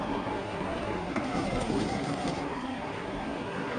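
Steady road and engine noise heard from inside a vehicle's cabin while driving along a highway, with a few faint clicks about two seconds in.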